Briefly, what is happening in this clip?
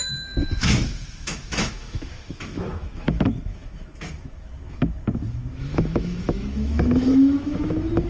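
Hankyu electric train heard from the driver's cab: scattered knocks and clunks.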